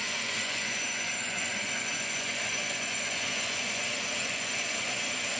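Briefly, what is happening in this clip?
Small gas turbine engine running.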